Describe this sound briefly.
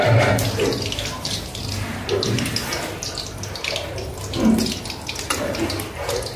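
Malpua batter deep-frying in hot oil in an iron wok: a steady crackling sizzle, with a few brief knocks of the metal spatula against the wok.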